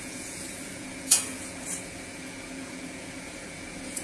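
Metal spatula stirring a thick curry as it simmers and sizzles in an aluminium kadai, with one sharp scrape against the pan about one and a half seconds in and a lighter one soon after. A steady low hum runs underneath.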